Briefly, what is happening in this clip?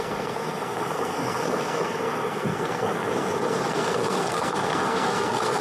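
Opel Astra driving slowly on a gravel road, its tyres crunching over loose stones with the engine running underneath.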